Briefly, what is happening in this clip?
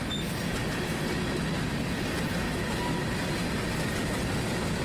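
Loaded grain train's covered hopper cars rolling past close by: a steady, unbroken rumble of steel wheels on rail with clickety-clack over the rail joints.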